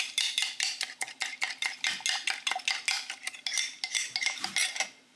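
Metal spoon beating instant coffee, sugar and a splash of water into a frothy paste in a ceramic mug, clinking quickly against the sides about five or six strokes a second, then stopping abruptly near the end.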